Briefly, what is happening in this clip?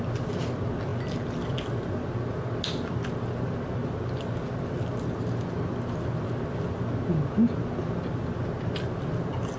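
Close-up eating sounds of a person chewing and biting crispy fried chicken.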